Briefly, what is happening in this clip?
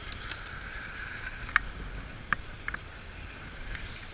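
Snowboard binding straps being fastened, with scattered sharp plastic clicks from the ratchets and buckles and rustling of gloves and jacket, over a steady background hiss and low rumble.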